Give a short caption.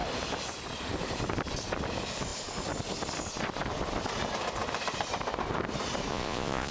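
Freight train's intermodal cars rolling past at speed close by: a steady, loud rumble of steel wheels on rail with clickety-clack over the rail joints. Brief high wheel squeals come now and then.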